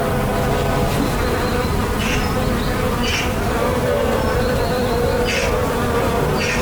Lavacquerie, France - Bees
Bees on a Passiflore Tree at Les Esserres
Binaural recording with Zoom H6
21 August 2015, 14:46